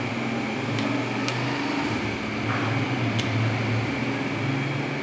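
Steady electric machine hum, low with a thin high whine over it, with a few faint light ticks.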